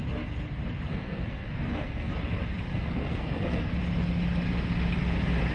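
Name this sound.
diesel locomotive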